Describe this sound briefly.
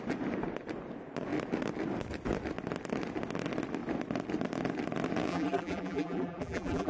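Daytime fireworks: a few separate bangs.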